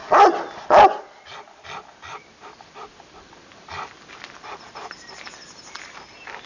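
Rottweiler barking angrily: two deep, loud barks about half a second apart, followed by faint short noises.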